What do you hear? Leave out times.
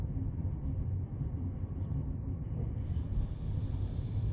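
Steady low rumble of a railway passenger carriage rolling along the track, heard from inside the carriage.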